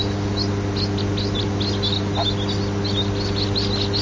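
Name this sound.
duckling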